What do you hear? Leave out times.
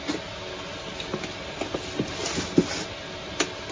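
Cardboard box being handled and opened on a wooden bench: scattered taps, knocks and scrapes of cardboard.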